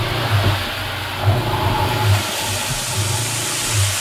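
Shower faucet running water into a boat's shower pan, a steady splashing hiss, with the freshwater pump humming in uneven pulses underneath. The cold line is being flushed until marine antifreeze comes through, for winterizing.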